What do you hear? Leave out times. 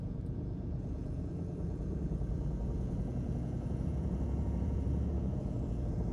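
MAN Lion's City LE city bus engine running under way, heard from inside the bus as it drives, with its ZF Ecolife automatic gearbox.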